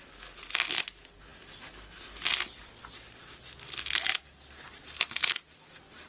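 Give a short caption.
Fresh fireweed (Ivan-chai) leaves being crumpled and torn by hand to bruise them for fermentation.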